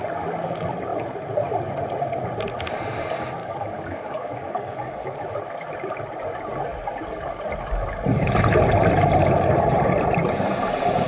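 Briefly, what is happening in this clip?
Underwater scuba diver breathing through a regulator: several hissing inhales and gurgling bursts of exhaled bubbles.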